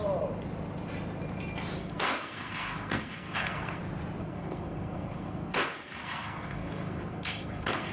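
Shotgun shots at clay targets: two sharp reports about three and a half seconds apart, with fainter shots between them and near the end, over a steady low hum.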